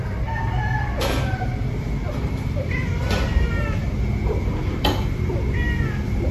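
Cat meowing in several short, partly falling calls during mating, with the female in heat. Three sharp clicks fall between the calls.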